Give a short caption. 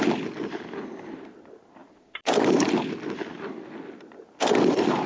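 Ruger Mini 14 Ranch Rifle firing .223/5.56 rounds semi-automatically in slow, aimed shots.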